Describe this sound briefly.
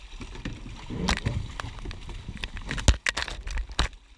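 Swift floodwater sloshing and gurgling around an overturned kayak.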